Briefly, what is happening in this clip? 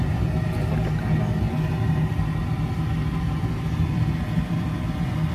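Homemade oil-drum steam boiler for sterilising oyster-mushroom baglogs, running on an LPG burner at the boil (about 100 °C): a steady low rumble with no breaks.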